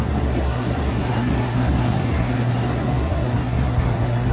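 Steady background hum and hiss of a grocery store interior, with a constant low electrical hum from the aisle of glass-door refrigerated display cases.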